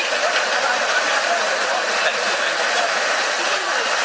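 Steady hubbub of a crowd in a hall: many indistinct voices talking under an even hiss, with no single voice standing out.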